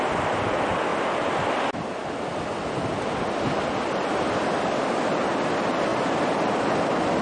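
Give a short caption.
Surf breaking and whitewater washing toward the shore, a steady rush of water.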